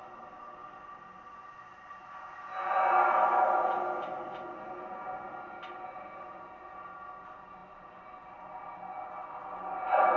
Tallinn, Baltijaam tram pole - Tallinn, Baltijaam tram pole (recorded w/ kessu karu)
hidden sounds, contact mics on a hollow metal pole holding up the wires that power trams outside Tallinns main train station